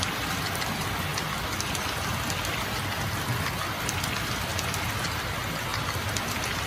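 Model railroad freight cars, autoracks and piggyback flatcars carrying trailers, rolling past on the track: a steady low rumble with light, scattered clicks of the wheels on the rails.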